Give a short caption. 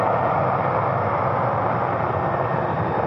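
Fighter jets' engines on the runway.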